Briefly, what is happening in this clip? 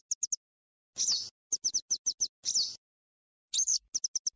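Recorded yellow wagtail calls looped as a hunting lure.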